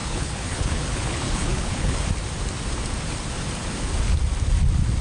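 Waterfall rushing in a steady hiss, with low rumbles at the start and again about four seconds in.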